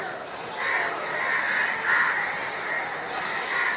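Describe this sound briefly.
Crows cawing repeatedly, the calls coming in runs of three or four.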